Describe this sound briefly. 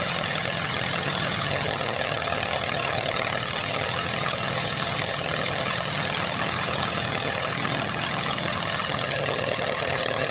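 Antique biplane's piston engine running steadily with its propeller turning.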